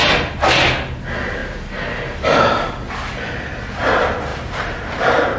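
A man breathing hard after a set of burpees: two loud, sharp exhalations close together near the start, then softer breaths about every second or so as he recovers.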